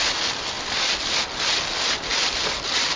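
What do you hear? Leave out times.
Spinning reel being cranked during a lure retrieve.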